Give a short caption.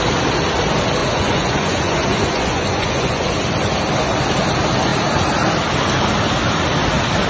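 Floodwater rushing down a street, a steady, unbroken rush of water.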